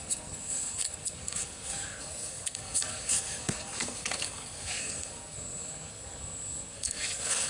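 Small scissors snipping and clicking as thin bamboo sticks are cut and handled, a dozen or so sharp, irregular clicks, the loudest a little before halfway. A faint high steady tone sounds in the background now and then.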